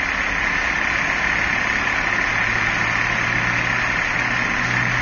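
Epson L805 inkjet printer, converted for DTF printing, running with a steady whir as it takes in a print job, before the print head starts laying down ink.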